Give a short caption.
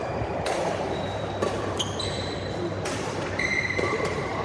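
Doubles badminton rally in a large echoing hall: sharp racket strikes on the shuttlecock and thuds of footsteps, with many short shoe squeaks on the court floor. Voices call out between shots.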